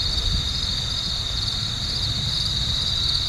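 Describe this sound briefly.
A steady, high-pitched chorus of crickets trilling in the evening, with a faint low rumble of wind on the microphone; the chorus jumps in loudness a few times where the footage is cut.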